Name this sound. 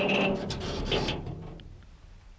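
wooden board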